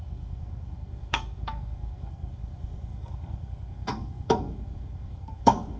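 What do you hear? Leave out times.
Electric arc welding on a steel frame.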